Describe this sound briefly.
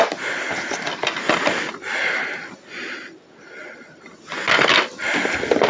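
Plastic DVD and VHS cases being handled and set down on a wooden table.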